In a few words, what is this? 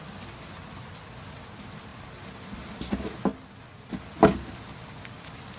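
spray can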